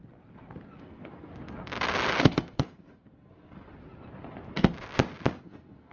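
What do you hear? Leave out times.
Aerial fireworks display.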